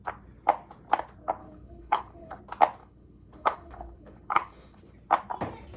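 Bubbles on two round silicone Pop It fidget toys being pressed in by fingers: short, irregular popping clicks, about two a second.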